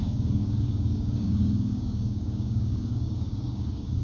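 Steady low background rumble, with a short click at the very start.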